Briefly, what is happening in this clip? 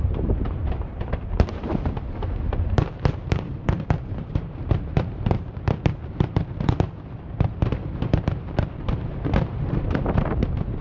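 Fireworks display: a dense barrage of shell bursts, many sharp bangs in quick succession over a continuous low rumble.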